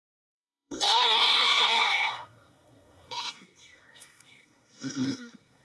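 Goat doe in labour bleating, with the birth sac already showing. A long, loud, wavering bleat starts about a second in, and a shorter, lower bleat follows about two seconds before the end.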